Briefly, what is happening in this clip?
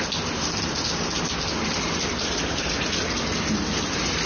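Steady rain falling on wet pavement: an even hiss made of many small drop hits.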